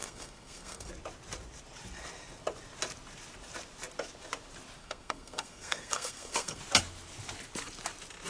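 Scattered small clicks and knocks of a screwdriver and gloved hands working at a truck's metal cab door, with a heavier thump about six and a half seconds in.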